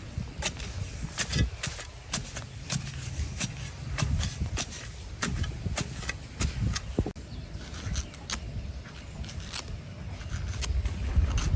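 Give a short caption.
A short-handled metal digging tool chopping into dry, clumpy soil.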